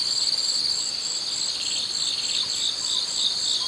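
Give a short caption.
Forest insects trilling steadily at a high pitch, with a pulsing chirp over the top.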